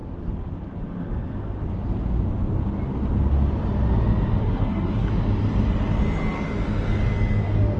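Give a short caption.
Street traffic: a motor vehicle's low rumble with a faint whine, growing steadily louder as it approaches.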